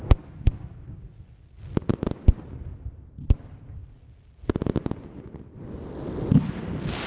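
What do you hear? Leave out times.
Fireworks display of ground-fired multi-shot cakes: a dense run of launch thuds and crackling bangs overhead.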